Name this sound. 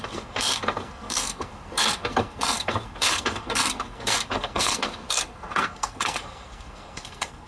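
ratchet wrench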